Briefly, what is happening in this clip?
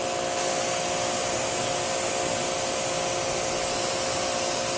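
Greenworks GPW2000-1 electric pressure washer spraying a jet of water onto a painted car hood: a steady whine from the motor and pump under a steady hiss of spray.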